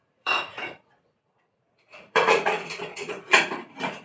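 Aluminium pressure cooker lid being put on and closed: a short clank about half a second in, then a second and a half of metal clattering and scraping near the end.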